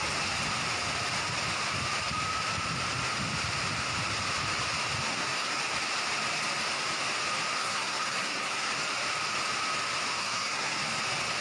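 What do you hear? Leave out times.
Heavy rain pouring steadily.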